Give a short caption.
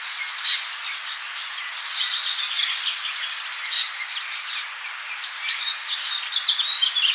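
Tropical forest ambience.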